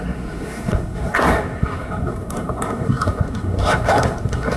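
A sharp click about half a second in and a louder one just after, then a few faint ticks, as a wire and screwdriver are worked into a plastic screw-terminal block inside an EV charger.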